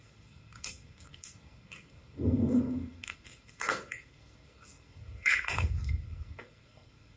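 Small plastic ladybug-shaped container being handled and opened: several sharp plastic clicks and snaps, the loudest about two-thirds of the way in, with duller rubbing and knocking of the plastic in hand twice between them.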